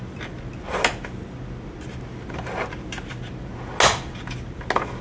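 Mode selector dial of a Parkside Performance PPBH 1600 A1 SDS-Max hammer drill turned by hand, clicking into its detents. A lighter click comes about a second in, a loud sharp snap just after four seconds, and a faint click a moment later.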